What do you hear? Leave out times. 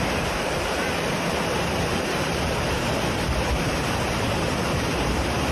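Water from an artificial rock waterfall pouring into a pool: a steady, loud rush that starts suddenly after a moment of silence.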